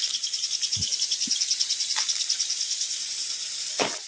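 An insect chirring in a fast, even pulse over a steady hiss, fading after about three seconds, with a few soft thumps.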